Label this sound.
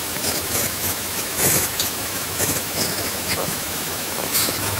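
fountain pen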